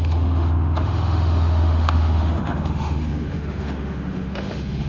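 A steady low motor hum, a little louder over the first half, with a few faint clicks.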